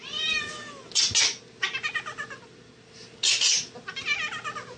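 A cat yowling and meowing in three drawn-out, wavering calls while it is handled, with two pairs of short, sharp, loud sounds between the calls.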